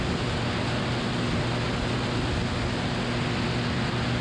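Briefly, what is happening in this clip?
Cessna 180's piston engine and propeller droning steadily in flight, a constant low hum under heavy wind rush from the wing-mounted camera's microphone.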